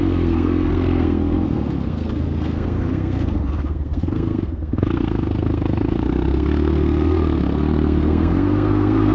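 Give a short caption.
Dirt bike engine pulling under throttle, its pitch climbing and dropping again and again as the rider accelerates and backs off along a dirt track.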